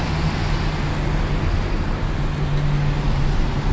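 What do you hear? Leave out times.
Road traffic on a wet street.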